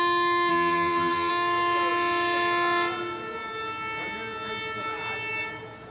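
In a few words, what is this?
train horn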